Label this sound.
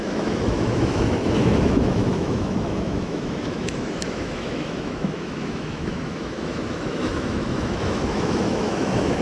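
ocean surf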